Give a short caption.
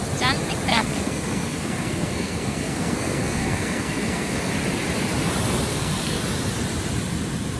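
Ocean surf breaking and washing up the beach in a continuous heavy rumble, with wind buffeting the microphone.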